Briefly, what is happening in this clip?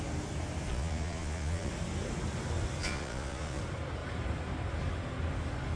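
Steady low rumble of background noise with no clear single source.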